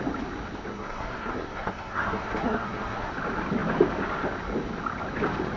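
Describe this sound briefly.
Water rushing and slapping against the hull of a Hunter 376 sailboat under way, heard from inside the cabin, with scattered small knocks.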